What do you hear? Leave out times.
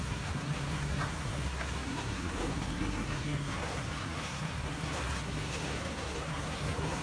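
Steady rain falling, an even hiss, with a few sharp clicks over it.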